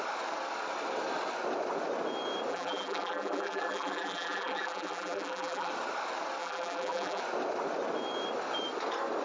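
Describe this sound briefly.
Tipper truck reversing slowly.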